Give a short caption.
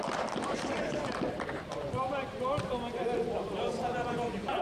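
Football players shouting to one another during play, with scattered sharp thuds of the ball being kicked on artificial turf.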